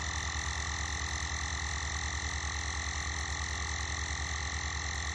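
Bosch EasyPump cordless tyre inflator running steadily, a rapid even pulsing of its compressor with a high whine over it, as it pumps an aircraft tyre up to a 24.5 PSI preset.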